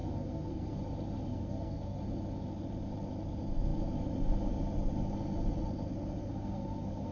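Aquarium pump humming steadily with a low mains buzz, with a few low bumps about three and a half to four and a half seconds in.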